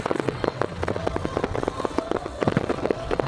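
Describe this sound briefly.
A fireworks display.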